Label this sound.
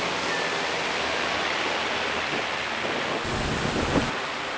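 wind noise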